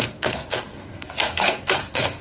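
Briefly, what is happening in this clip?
A deck of tarot cards shuffled by hand.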